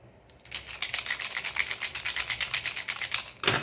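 Plastic felt-tip sketch pens clattering onto paper as they are laid down: a fast run of light clicks, about ten a second, then one louder knock near the end.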